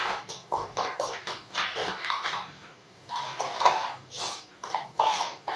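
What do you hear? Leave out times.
Steel spoon stirring dry spice powders (turmeric, fenugreek and dry ginger) in a small bowl: a quick, irregular run of scrapes and clicks against the bowl.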